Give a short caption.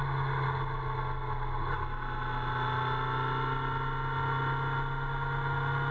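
Motorcycle engine accelerating through the gears.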